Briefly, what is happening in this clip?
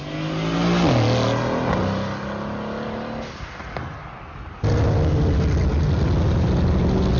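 Sports-car engines accelerating past one after another.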